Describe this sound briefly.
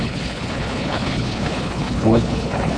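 Rough, steady outdoor noise of wind on the microphone over a low hum.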